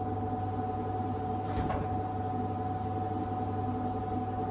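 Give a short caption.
Refrigerated drinks vending machine running with a steady hum.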